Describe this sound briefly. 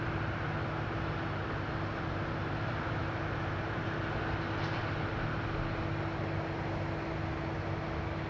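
Steady drone of machinery running at a parked Boeing 777 freighter on its stand: a constant low hum with a held tone under an even hiss.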